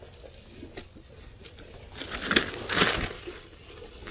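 Dry leaf litter rustling and crunching as a gloved hand parts it on the forest floor, in two short bursts a little past the middle.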